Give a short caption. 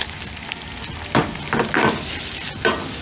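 Red onion and boiled ají amarillo frying in oil in a nonstick pan on a gas burner, with a steady light sizzle.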